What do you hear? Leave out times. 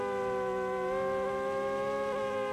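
Racing quadcopter's brushless motors and propellers whining, picked up by its onboard camera.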